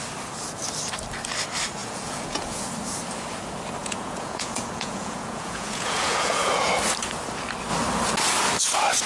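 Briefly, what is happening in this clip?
A man whispering close to the microphone in short phrases with pauses, with a few sharp clicks in between.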